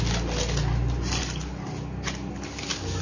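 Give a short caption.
A foil-plastic powder sachet crinkling and rustling in the hand as it is opened and emptied into a bowl, with many small crackling clicks.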